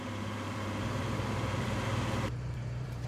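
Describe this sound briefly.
Farm tractor engine running at a steady speed, driving a silage bagger, with the bagger's machinery humming along.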